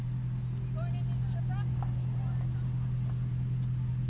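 A vehicle engine idling with a loud, steady low hum, with faint voices in the distance about a second in.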